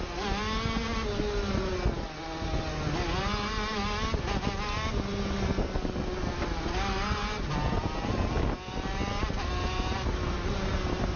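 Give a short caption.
TM K9C 125 cc two-stroke engine of a KZ shifter kart at racing speed, recorded onboard, its pitch climbing and dropping again and again as the kart accelerates out of corners and brakes into them.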